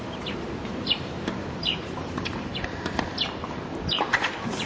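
Birds chirping in repeated short, falling calls over outdoor background noise, with a tennis racket striking the ball a little after four seconds in.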